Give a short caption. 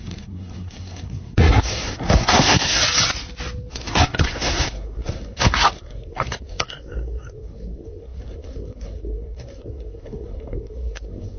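Crinkling and tearing from hands handling food on a foil tray among plastic wrapping.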